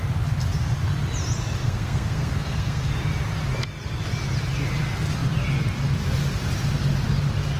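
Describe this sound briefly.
Outdoor ambience: a steady low rumble with a few short, high, falling chirps, most likely birds.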